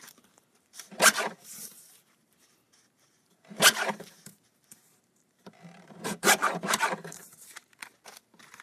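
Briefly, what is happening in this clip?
Stiff plastic mesh sheets being handled on a worktable.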